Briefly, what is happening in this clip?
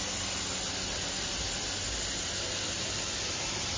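Carpet extraction wand and cleaning machine running.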